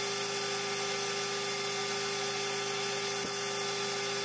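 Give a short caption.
Metal lathe running steadily while a cutting tool turns down a small metal rod. The machine gives a constant hum and whine, with a few faint knocks along the way.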